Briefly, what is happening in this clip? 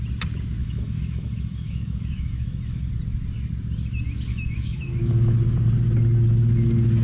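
Steady low rumble with a few sharp clicks.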